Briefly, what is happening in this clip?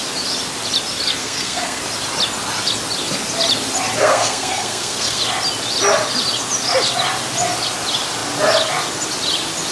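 Pyrenean Sheepdog puppy barking at sheep.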